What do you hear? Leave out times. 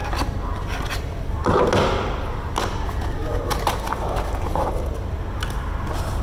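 Unboxing handling sounds from a plastic doorbell chime unit and its cardboard box.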